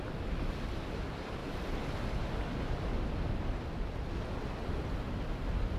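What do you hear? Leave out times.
Ocean surf washing onto a sandy beach.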